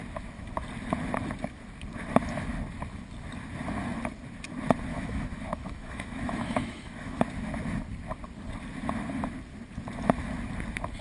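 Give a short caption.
Sea kayak being paddled: the paddle blades dip in a recurring rhythm, with small splashes, drips and water sounds along the hull.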